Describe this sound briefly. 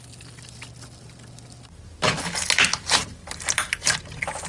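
Clear yellow slime with yellow cubes mixed in, squeezed and stretched by hand.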